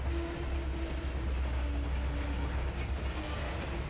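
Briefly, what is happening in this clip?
Canadian National diesel freight locomotive sounding its horn at a road crossing.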